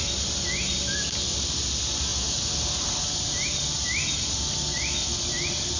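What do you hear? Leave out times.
Outdoor ambience of steady insect buzzing.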